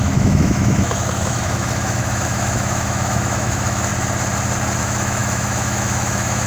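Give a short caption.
Pump motor running steadily under load with a constant low hum, while the well is being cleared of silt. The operator puts its note down, uncertainly, to the pressure it is working against.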